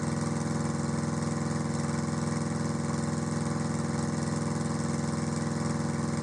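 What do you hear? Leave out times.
Deutz F2L511 two-cylinder air-cooled diesel engine running steadily.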